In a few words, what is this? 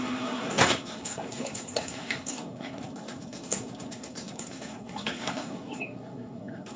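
plaster molds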